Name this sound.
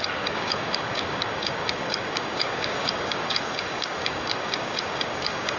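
clockwork timer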